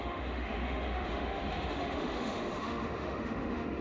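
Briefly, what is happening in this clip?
Steady, loud jet engine noise from a pair of fighter jets flying by in formation, with a deep rumble underneath.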